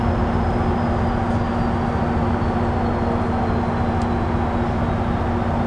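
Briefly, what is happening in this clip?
A standing diesel commuter train idling at a station: a steady low rumble with a constant hum.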